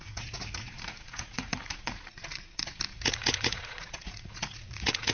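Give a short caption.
Paintball markers firing: a few scattered single pops.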